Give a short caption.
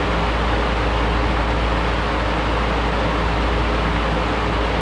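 Box fan running on its low setting: a steady, unchanging rush of air over a deep low rumble, with a faint steady hum.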